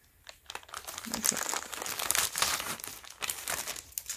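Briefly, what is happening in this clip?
A thin clear plastic bag and paper sheets crinkling and rustling as they are handled.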